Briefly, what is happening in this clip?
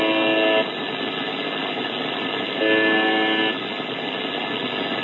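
UVB-76 "The Buzzer" on 4625 kHz, heard over a shortwave receiver.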